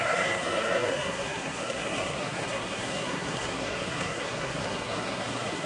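Two-tone horn of a sound-fitted O gauge model diesel multiple unit, a higher note for about a second and then a shorter lower one, as the unit moves off. A steady exhibition-hall hum and the model's low engine sound run underneath.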